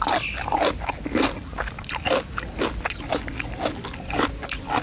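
A person chewing and biting into chicken feet in spicy fermented-fish-sauce salad: an irregular run of wet clicks and crunches, several a second.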